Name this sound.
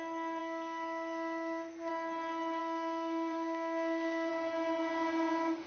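train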